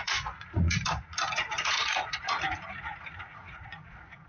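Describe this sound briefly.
Small balls rolling and clattering down a plastic building-block marble run, clicking along its tracks and spinning through its spiral funnels. The balls go down in several runs that each die away, with short quiet pauses between runs.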